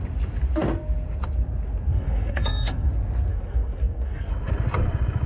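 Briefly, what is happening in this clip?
Motorbike running on the road with a heavy low rumble and a few knocks early on.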